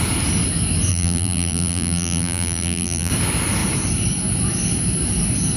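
Insects in park vegetation: a steady high-pitched drone with a faint chirp repeating about twice a second, over a low steady rumble.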